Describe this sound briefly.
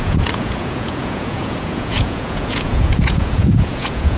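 Knife blade whittling a wooden stick: scattered small clicks and scrapes as shavings come off.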